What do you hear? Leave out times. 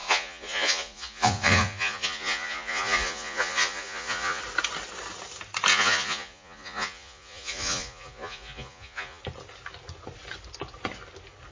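Metal spoon stirring thick cake batter with pear chunks and chocolate chips in a plastic mixing bowl: irregular clicks and scrapes of the spoon against the bowl.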